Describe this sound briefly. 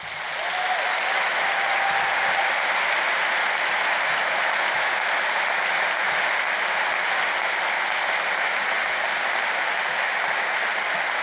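Large audience applauding.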